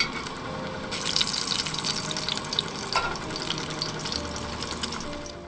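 Bacon sizzling and crackling in a hot cast-iron skillet while the strips are turned with a fork, with one sharp click about three seconds in. The sizzle cuts off near the end.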